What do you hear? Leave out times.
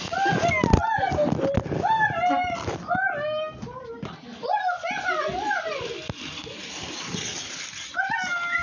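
Children's high-pitched wordless voices, with squeals and play-acting sounds.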